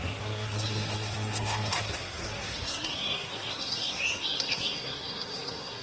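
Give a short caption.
Birds chirping and singing over quiet outdoor background noise.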